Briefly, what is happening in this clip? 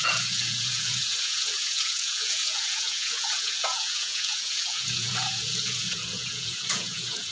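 Corned beef and garlic frying in oil in a nonstick pan: a steady sizzle that slowly dies down, with scattered taps and scrapes of a plastic spatula. A low hum comes and goes in four stretches.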